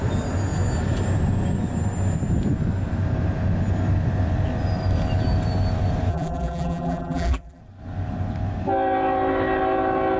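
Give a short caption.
Nathan K5HLL five-chime air horn on a GE ES44AC diesel locomotive sounding long blasts for a grade crossing.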